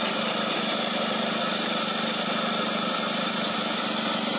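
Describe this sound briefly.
Engine-driven vibratory plate compactor running steadily as its plate compacts a bed of gravel and quarry dust, a continuous even hum with no breaks.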